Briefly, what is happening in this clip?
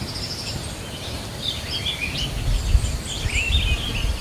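Small birds chirping and calling all through, with chicken sounds.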